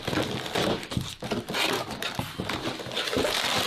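Crinkling and rustling of a LEGO set's packaging as the box is opened and its plastic parts bags are handled, with several sharp clicks in between; it is busiest near the end.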